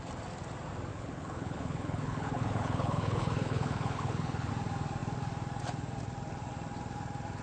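A motor vehicle passing by, its engine rumble swelling to a peak about three seconds in and then fading away.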